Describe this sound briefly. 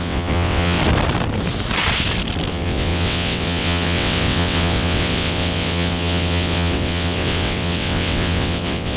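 Wind rushing over the microphone of a moving BMW F800GS motorcycle, with the bike's running and road noise beneath.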